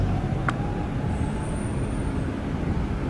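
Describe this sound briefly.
Steady low rumble of road vehicles.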